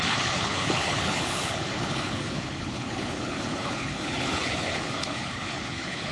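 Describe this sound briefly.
Airbus A319 jet engines running as the airliner decelerates along the runway just after landing, a steady rushing noise that eases a little.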